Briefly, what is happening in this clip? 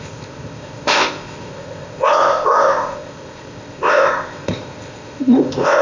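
A dog barking in short single barks at uneven intervals, about six in all, the last one sliding in pitch.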